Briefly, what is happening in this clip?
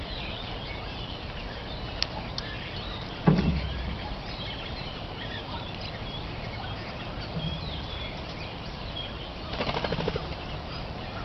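Steady hiss of a trail camera's microphone in a winter wood, with faint scattered bird chirps.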